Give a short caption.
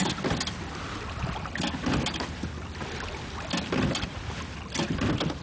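Small Honda four-stroke outboard motor being pull-started again and again without catching: repeated short rasps and knocks as the cord is yanked and the engine turns over, never settling into a running note.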